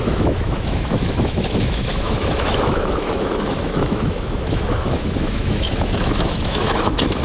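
Wind buffeting the camera microphone as a mountain bike rides fast down a dry dirt trail, with a steady rumble of tyres over loose dirt and light rattles from the bike.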